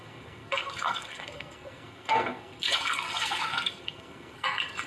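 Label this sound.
pouring water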